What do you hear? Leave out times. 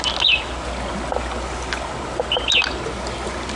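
Hands working opened freshwater mussels and their pearls: scattered small clicks and taps of pearls and shell.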